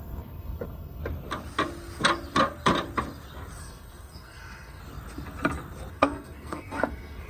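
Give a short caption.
Several sharp knocks and clinks as a glass bowl and wooden sticks are set on an aluminium pot.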